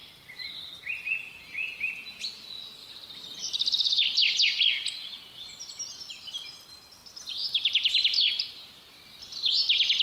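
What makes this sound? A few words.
bird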